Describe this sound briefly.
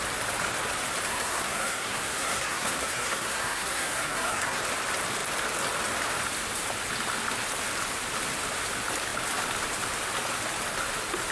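Steady rain: an even hiss with scattered light ticks.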